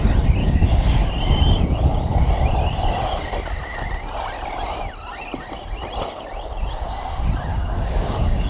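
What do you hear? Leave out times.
Large-scale 6S brushless electric RC off-road buggies running on a dirt track, their motors whining up and down as they accelerate and brake, under steady wind buffeting the microphone.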